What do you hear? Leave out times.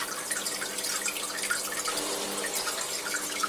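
Water dripping and trickling in an aquarium: a faint, continuous scatter of small plinks and splashes over a low steady hum.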